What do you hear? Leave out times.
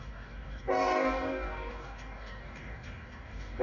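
Nathan K5HLL-R2 hybrid five-chime air horn on a CSX ET44AH locomotive sounding four blasts.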